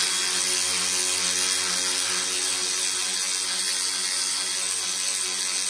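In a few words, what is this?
cordless ratchet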